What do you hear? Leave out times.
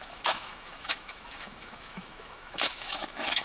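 Sharp, irregular knocks and cracks of a wooden stick striking and prodding loose, lumpy soil around a newly planted banana plant.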